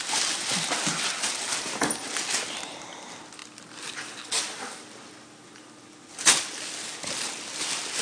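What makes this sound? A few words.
tissue paper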